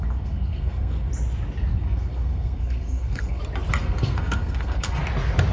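Scattered light ticks and drips of water over a low rumble of wind on the microphone. Near the end a spoon clinks sharply a couple of times against a ceramic coffee mug as it is stirred.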